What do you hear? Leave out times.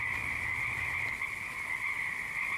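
Dense chorus of frogs croaking continuously, many calls overlapping into a steady unbroken sound.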